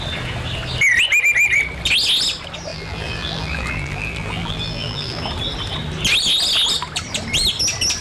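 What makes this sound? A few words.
thrush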